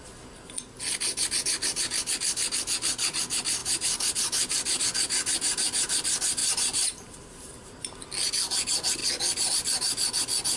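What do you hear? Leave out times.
Steel parallel-clamp jaw being polished by hand, rubbed back and forth in quick, even, rasping strokes across a sheet on the bench. The strokes come in five runs with short pauses between them.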